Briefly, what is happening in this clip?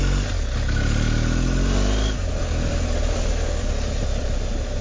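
BMW R 1250 GS Adventure's boxer-twin engine under way, its note rising in pitch several times as the bike accelerates, over a heavy low rumble of wind on the microphone.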